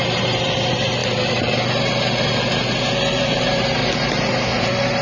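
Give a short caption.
UAZ off-roader's electric winch whining steadily under load over the running engine, dragging a buried DT-75 crawler track out of the forest soil.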